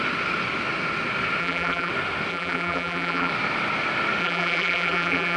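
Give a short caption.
Airbus A320 jet engines running at taxi power: a steady whine over a rushing noise, slowly growing louder as the airliner taxis closer.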